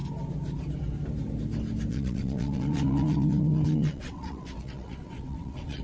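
Paintbrush scrubbing acrylic paint onto heavy watercolor paper: a run of faint, dry, scratchy strokes. Under it a low steady hum swells and then cuts off suddenly about halfway through.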